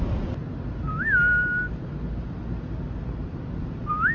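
A person whistles twice to call the cat. Each whistle is a quick upward flick followed by a held, level note of about half a second.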